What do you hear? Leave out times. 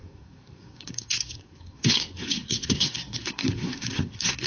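Handling noise from a phone held against the body: irregular bursts of rustling, scraping and sharp clicks as the microphone rubs on skin and clothing.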